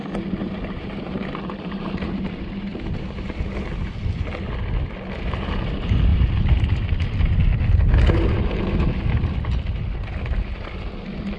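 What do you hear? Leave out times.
2014 Giant Trance 3 mountain bike riding a rocky dirt trail: a crackling rush of tyres on gravel and rock, with rattle from the bike and a low rumble.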